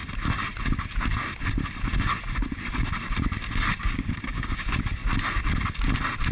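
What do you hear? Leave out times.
Runners' footsteps on a dirt and grass trail.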